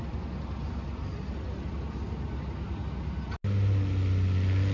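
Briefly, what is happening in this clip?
John Deere pulling tractor's engine running flat out as it hauls a weight-transfer sled down the pulling track.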